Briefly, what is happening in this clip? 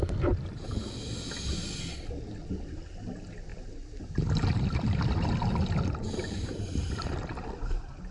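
Scuba diver breathing through a regulator underwater.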